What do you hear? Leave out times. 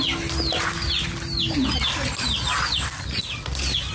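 Chickens, with chicks peeping: many short falling chirps repeat over and over.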